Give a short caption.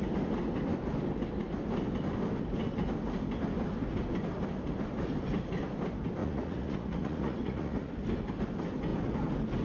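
Freight train of Talbot hopper wagons hauled by an ET22 electric locomotive rolling past, the wagon wheels clattering steadily over rail joints.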